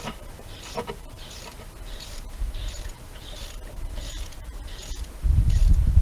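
Ratchet wrench unscrewing a spark plug with a long socket. Its pawl clicks in about ten short runs, a little over half a second apart, as the handle swings back and forth. A loud low rumble comes in near the end.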